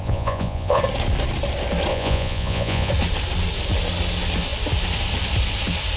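Onions and carrots sizzling in hot oil in a cast-iron Dutch oven over charcoal. A sharp metal clank comes about half a second in, and then the sizzle grows louder and holds steady.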